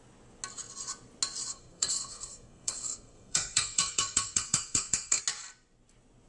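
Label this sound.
stand mixer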